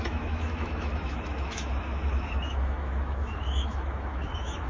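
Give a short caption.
Sandhill crane colt peeping.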